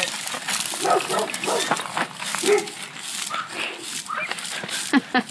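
A dog barking three times in quick succession near the end, short and loud, over faint rustling.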